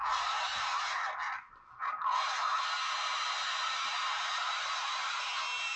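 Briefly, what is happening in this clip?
Recorded screaming played back through a small handheld device's speaker.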